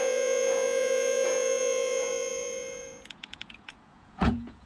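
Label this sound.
car lift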